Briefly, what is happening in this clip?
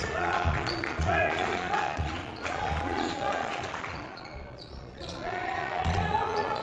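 Basketball game sounds in a gym: a ball bouncing on the hardwood floor during play, over the talking and shouting of spectators in the stands.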